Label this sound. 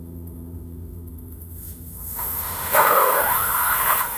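hose spray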